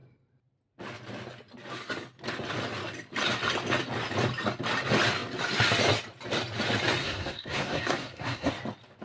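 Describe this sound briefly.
Crinkling and rustling of plastic packaging and cardboard as a box of miniature toy kitchenware is opened and handled.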